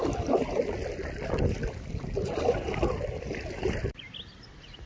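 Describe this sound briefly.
Canoe paddling on choppy water: paddle strokes and water splashing against the hull, mixed with wind rushing on the microphone.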